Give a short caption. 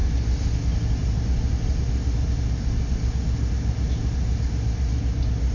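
Steady low rumble of a moving train, heard from inside the passenger carriage.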